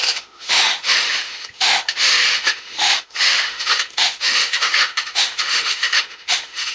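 River snail shells clattering against each other and a stainless steel bowl as they are scrubbed by hand in water, in quick, irregular bursts of rattling.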